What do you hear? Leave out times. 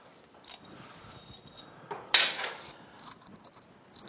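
Cam chain clinking and rattling against metal as it is fished up through the chain tunnel of a new big bore cylinder, with scattered sharp metallic clicks.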